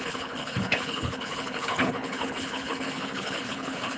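A steady mechanical hum, with a few light knocks and clinks of a serving ladle in an aluminium pot.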